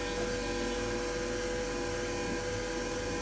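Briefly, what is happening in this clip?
Fuel injector test bench running a flow test, six injectors spraying test fluid into graduated cylinders: a steady mechanical hum with several held tones over a spray hiss.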